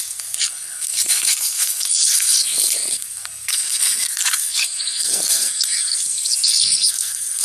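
A machete chopping and slicing into fibrous palm fruit and palm-leaf stalks: a run of sharp cuts and crunches at uneven intervals. Under the cuts is a steady, high insect drone.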